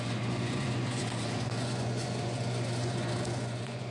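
Steady low machine hum with a few light clicks and taps over it.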